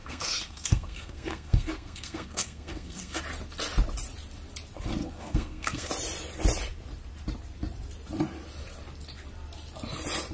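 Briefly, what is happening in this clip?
Close-miked chewing and mouth sounds of people eating duck curry and rice by hand: irregular wet smacks and clicks, with a few louder bites.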